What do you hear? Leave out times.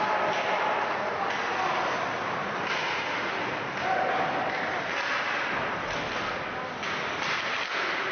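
Ice hockey play in a rink: sharp clacks and thuds of sticks, puck and boards mixed with continuous voices of players and spectators.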